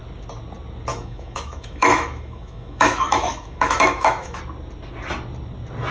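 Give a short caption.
A metal spoon scraping and clinking against a plate of rice in a few short bursts.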